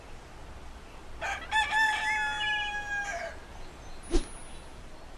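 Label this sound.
rooster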